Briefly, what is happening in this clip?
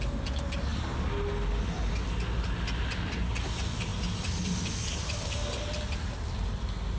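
Wind rumbling on the microphone.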